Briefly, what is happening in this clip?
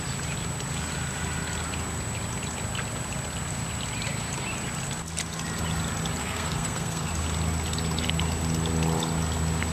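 Shallow creek water trickling and running steadily over rocks, with a low steady hum underneath.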